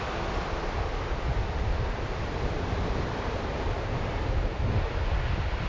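Sea surf on the beach, with strong wind blowing across the microphone.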